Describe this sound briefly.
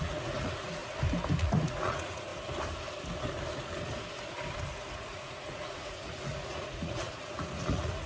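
Chicken wings sizzling in oyster sauce in a stainless steel pot while a plastic spatula stirs them, scraping and knocking against the pot now and then.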